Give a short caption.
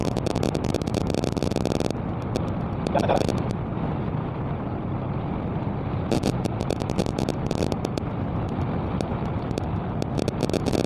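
Car driving at road speed, heard from inside the cabin: steady tyre, engine and wind noise.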